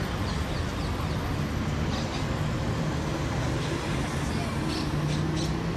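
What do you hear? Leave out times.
Steady city street noise: a continuous traffic rumble with indistinct voices in the background.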